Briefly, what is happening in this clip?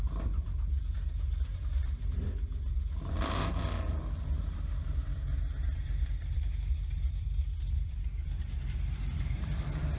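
Vehicle engine running as it drives slowly, a deep steady rumble heard from inside the cab.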